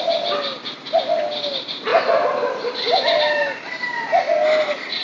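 Dove cooing: a short falling coo repeated about once a second, six times.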